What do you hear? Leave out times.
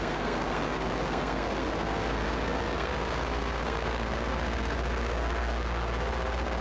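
Powered paraglider (paramotor) engine and propeller running steadily in flight, with a loud low drone and rushing wind.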